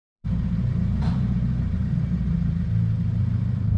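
Scion FR-S's flat-four engine running through its aftermarket Invidia N1 exhaust, a loud, steady low rumble that starts abruptly about half a second in.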